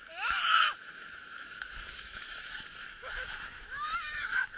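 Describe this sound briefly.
A child and an adult giggling on a sled sliding down a snowy hill.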